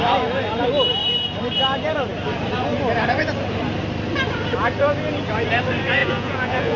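Many overlapping voices of a crowd over the steady running of a JCB backhoe loader's diesel engine, with a brief high steady tone about a second in.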